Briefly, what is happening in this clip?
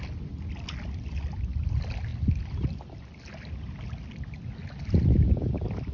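Shallow water sloshing and splashing.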